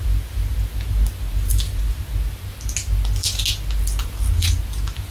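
Slime being squeezed out of a plastic piping bag into a bowl of soft slime: scattered small wet clicks and pops, thickest about three and a half seconds in, over a low steady rumble.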